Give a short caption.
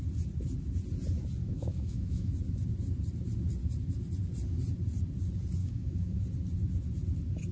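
A fine-toothed comb scratching through short, dry, flaky hair and scalp in quick repeated strokes, loosening dandruff, over a steady low rumble.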